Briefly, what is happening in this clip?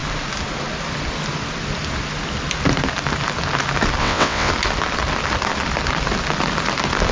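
Rain falling, with many separate drops ticking close by over a steady hiss.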